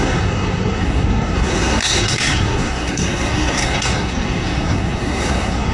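Sharp plastic clicks and knocks from a trail camera's hinged plastic housing being handled: two loud ones about one and a half and two seconds in, then a few lighter ones, over a steady low hum.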